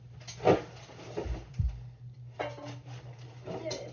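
Knocks and thumps of someone moving about a small room, the loudest a sharp knock just under a second in, followed by two dull thumps, over a steady low hum.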